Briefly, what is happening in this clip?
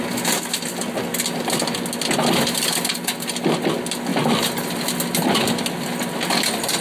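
Excavator bucket tipping soil and stones onto a belt conveyor: repeated bursts of clattering, scraping rubble over the steady hum of the excavator's engine.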